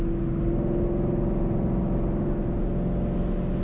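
Car engine and road noise heard from inside the cabin of a Ford Mustang cruising at highway speed, a steady drone with a constant engine hum.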